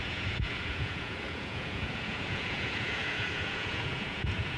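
Steady hiss of rain falling, with a sharp low thump about half a second in and a softer one near the end.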